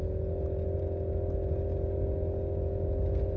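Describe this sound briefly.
Car engine and road noise heard from inside a moving car.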